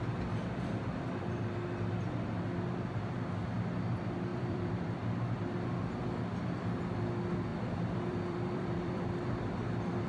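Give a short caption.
MTR M-Train electric multiple unit standing at a metro platform with a steady hum from its equipment.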